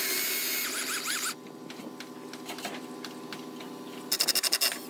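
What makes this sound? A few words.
power tools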